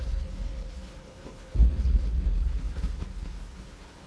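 Deep cinematic bass booms from a film trailer's title sequence: one fades away at the start, and another hits suddenly just under two seconds in and slowly dies down.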